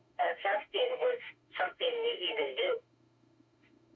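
A person talking over a telephone line for about two and a half seconds, the voice thin as through a phone, over a steady low hum.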